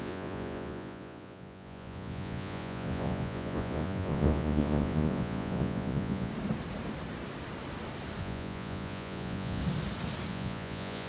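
Waterfall rushing: a steady roar of falling water, swelling with a deeper rumble from about two and a half to six and a half seconds in.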